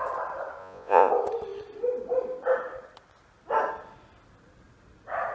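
A dog barking repeatedly, about six short barks with pauses between them.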